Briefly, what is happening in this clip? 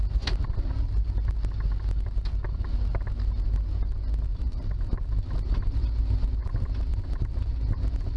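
1948 Dodge 1.5-ton truck's flathead six-cylinder engine and drivetrain running while the truck is driven and shifted through its unsynchronised gears, heard from inside the cab: a steady low rumble whose engine note falls and rises with the gear changes.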